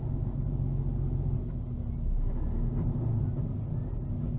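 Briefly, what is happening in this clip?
Steady low rumble of a vehicle's engine and road noise heard from inside the cab while it drives slowly, with a faint engine hum.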